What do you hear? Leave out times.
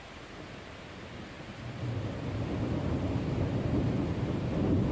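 Steady hiss of rain.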